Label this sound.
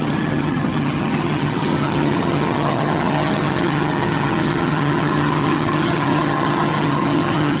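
vehicle engine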